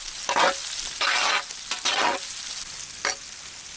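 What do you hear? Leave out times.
Freshly added sliced onions sizzling in hot oil in a large wok.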